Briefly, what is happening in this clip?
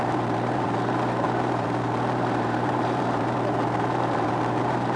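Light single-engine propeller aircraft's engine and propeller droning steadily, heard from inside the cockpit.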